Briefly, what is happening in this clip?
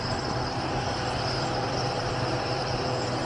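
A car driving steadily along a road: continuous engine and tyre noise with a low hum and a faint steady whine, growing slightly louder over the stretch.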